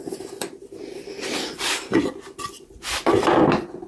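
A plastic vise rack stop with wooden ends being slid and scraped against a wooden vise chop as it is set in place, with a click a little after two seconds and a louder burst of scraping and knocking about three seconds in.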